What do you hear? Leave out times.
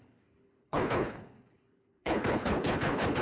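Springfield Armory M1A SOCOM 16 CQB semi-automatic rifle in 7.62 NATO fired rapidly.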